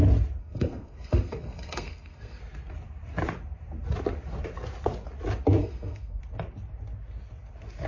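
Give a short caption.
Irregular thuds and knocks of a hand tool striking and prying rotten wood, with debris scraped and knocked loose along the bottom of an old wooden wall.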